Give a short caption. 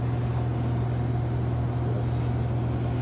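Steady low hum of kitchen ventilation.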